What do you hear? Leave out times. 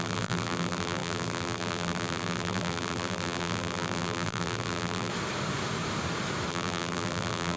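Whitewater rapids.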